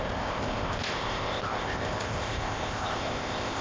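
A football being kicked gives a sharp knock about a second in, followed by two fainter knocks, over a steady low background rumble.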